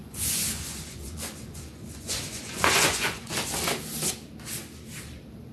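Paper sleeve and vinyl LP rustling and scraping as the record is handled and slid into its inner sleeve: a run of short rustles, loudest about three seconds in, stopping near the end.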